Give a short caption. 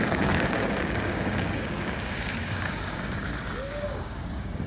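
A small drift vehicle sliding across asphalt, with tyre noise and wind rushing on the microphone.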